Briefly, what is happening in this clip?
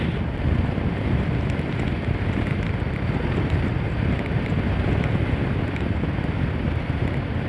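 Bajaj Pulsar RS200 single-cylinder motorcycle running at road speed, with wind rushing over the microphone.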